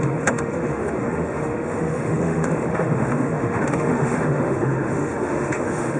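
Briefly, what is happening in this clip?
Car driving slowly over packed snow, heard from inside the cabin: a steady rumble of engine and tyres, with a few sharp clicks and knocks along the way.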